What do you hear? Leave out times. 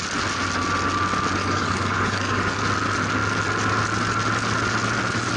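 Formula RP1 single-seater race car's engine running on track, heard from the open cockpit, its pitch slowly rising and falling as the car is driven.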